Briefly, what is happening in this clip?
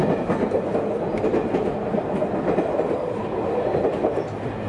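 Running noise heard from inside a moving JR Kyushu electric train.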